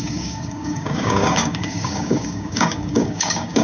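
Clicks and knocks of metal and plastic as the pump and fuel line of an MSR liquid-fuel stove are fitted to its aluminium fuel bottle, a handful of sharp clicks in the second half, over a steady background hum.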